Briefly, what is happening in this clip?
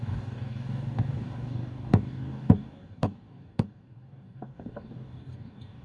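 A stone knocking on a dried almond (badam) in its husk to crack it open.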